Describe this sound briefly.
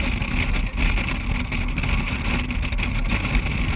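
Steady engine and wind noise of a moving vehicle cruising on a paved highway, heard from a camera mounted on it.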